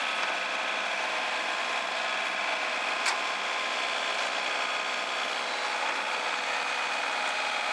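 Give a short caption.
Diesel engine of a Volvo EC210B excavator running steadily.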